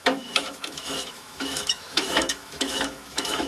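A starting (taper) tap being turned by hand into a cast iron steam-engine cylinder, cutting 3/8-16 threads for the cylinder head bolts: a run of short scraping clicks, about two a second, each with a faint squeak.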